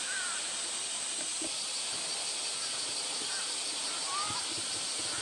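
Steady high-pitched hiss of outdoor summer ambience, with a second high band joining about a second in, and faint short chirping calls now and then.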